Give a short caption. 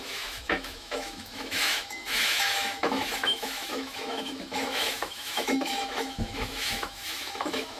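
Thin wooden rolling pin rolling out flatbread dough on a round wooden board: irregular rubbing strokes of wood over dough and board, with scattered sharp knocks as the pin taps the board.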